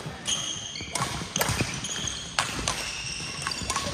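Badminton rally: rackets striking the shuttlecock with several sharp smacks, mixed with short squeaks of sports shoes on the court floor.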